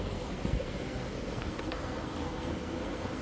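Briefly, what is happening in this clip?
A stream running steadily, with a couple of sharp snaps as the walker moves through dead branches and undergrowth.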